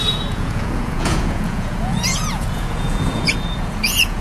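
Rhesus macaque calls: one short rise-and-fall call about two seconds in, then two sharp high squeaks near the end.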